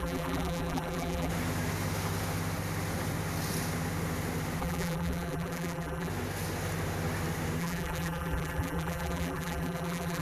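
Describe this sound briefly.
Multi-crop thresher running steadily, its belt and chain drives and threshing drum turning with a loud, steady mechanical drone and low hum while dry crop plants are fed in.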